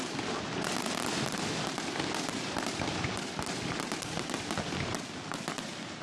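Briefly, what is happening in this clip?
Fireworks display: aerial shells bursting in a rapid, continuous barrage of bangs and crackles.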